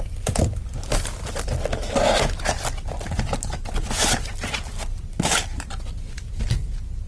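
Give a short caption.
Trading card packs from a Bowman baseball Mega Box being torn open, wrappers ripping and crinkling, with scattered clicks and rustles as the box and packs are handled.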